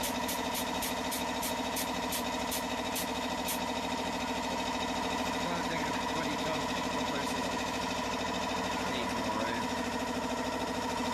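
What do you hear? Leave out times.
A 20-ton hydraulic press's pump runs steadily with a constant hum while the ram crushes a 1 kg silver bar flat.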